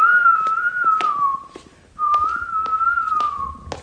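A person whistling two short phrases of a carefree tune, each under two seconds, the pitch wavering gently and dipping at the end of each phrase, with a few light footsteps on a hard floor.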